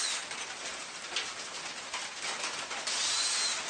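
Cordless drill/driver spinning in two short bursts, one at the start and one about three seconds in, each with a whine that rises and falls as the trigger is squeezed and let go, backing bolts out of a mower engine. There are light taps of the tool and parts in between.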